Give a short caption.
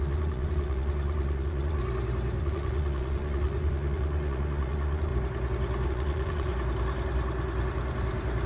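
Small crawler bulldozer's diesel engine running steadily as the dozer pushes soil.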